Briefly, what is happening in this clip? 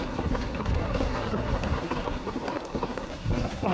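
Mountain bike riding over a rough trail: steady tyre rumble with frequent clicks and rattles from the bike, and wind on the microphone.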